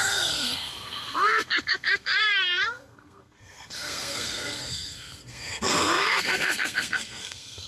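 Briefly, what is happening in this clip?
Shrill cackling laughter in a witch's voice.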